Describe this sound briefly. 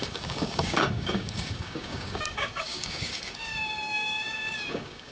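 A faint animal call.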